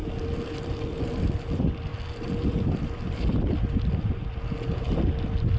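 Wind buffeting the microphone of a moving bicycle rider, a gusty low rumble that swells and falls. A thin, steady hum runs under it and stops near the end.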